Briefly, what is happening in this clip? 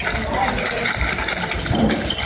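Caustic soda flakes pouring from a plastic bag into a motorcycle exhaust pipe, a steady trickle of many small clicks against the metal as the pipe is loaded to dissolve its carbon deposits.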